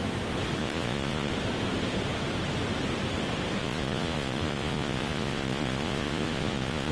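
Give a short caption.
Tiered waterfall cascading over rock ledges: a steady, even rush of falling water.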